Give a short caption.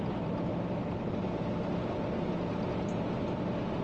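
Semi truck cab noise while cruising on the highway.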